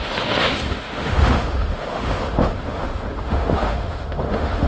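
Heavy canvas tent cover rustling and flapping as it is hauled over a metal tent frame, with wind buffeting the microphone. One sharp knock about two and a half seconds in.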